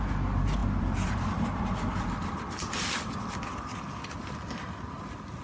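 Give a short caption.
Hands smoothing and pressing a sheet of fabric flat over cardboard: faint rustling and brushing.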